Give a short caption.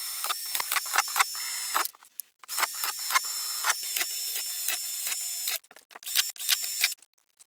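Cordless drill boring holes in the rim of a thin plastic storage box: very faint, in several short spurts of a steady high whine with small clicks, broken by dead silence.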